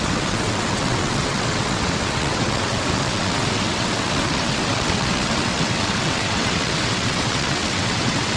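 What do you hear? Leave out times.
River water pouring steadily over a small weir, a constant rush of churning water with no change in level.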